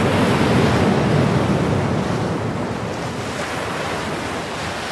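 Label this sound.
ocean waves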